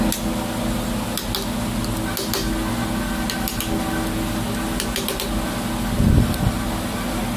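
Light metallic clicks and taps of a steel rod worked inside the hub of a car AC compressor's clutch pulley, over a steady hum, with one duller knock about six seconds in.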